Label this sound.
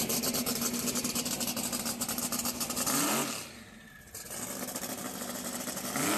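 race car engine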